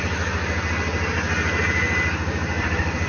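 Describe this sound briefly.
A fishing boat's inboard engine running steadily under way, heard inside the wheelhouse as a constant low drone with a fine rapid pulse, and a thin high whine above it.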